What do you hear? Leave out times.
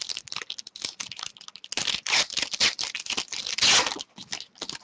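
Wrapper of a hockey card pack crinkling and tearing as it is ripped open.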